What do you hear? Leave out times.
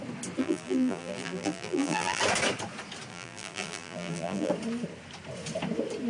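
Mated domestic pigeons cooing in their nest boxes in low, warbling calls.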